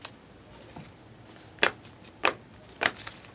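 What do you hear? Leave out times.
Stack of Panini Optic basketball trading cards being flipped through by hand: a crisp click as each card is slid off the stack.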